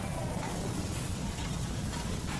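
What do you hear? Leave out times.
Food sizzling on a teppanyaki griddle.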